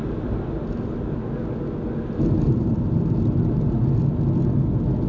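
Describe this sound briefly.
Car road and engine noise heard from inside the cabin while driving.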